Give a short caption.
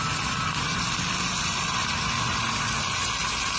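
Wood ear mushrooms sizzling in a frying pan: a steady hiss with a few faint ticks.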